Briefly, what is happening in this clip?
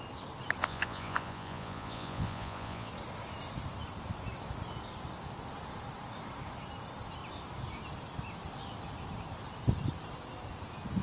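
Outdoor background: a steady faint hiss with a thin, high, steady insect-like tone.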